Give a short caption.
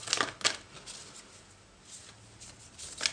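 A deck of cards being shuffled by hand.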